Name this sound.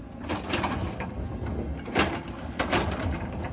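excavator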